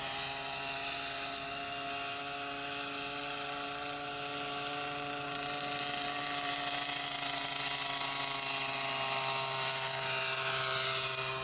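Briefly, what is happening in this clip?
Large radio-controlled scale model Bell 47G helicopter in flight: a steady engine-and-rotor drone with a pitched whine.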